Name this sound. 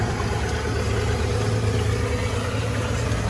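boat engine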